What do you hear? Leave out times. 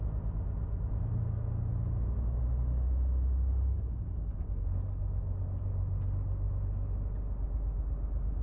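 Caterpillar C15 diesel of a Peterbilt 389 truck running while pulling an empty container chassis: a loud, steady low drone whose pitch shifts a few times as the engine speed changes.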